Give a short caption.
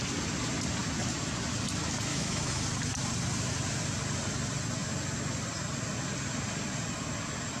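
Steady low background rumble.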